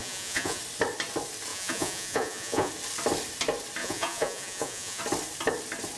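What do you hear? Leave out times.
Chopped onion pieces sizzling in hot oil in a pan, a steady frying hiss.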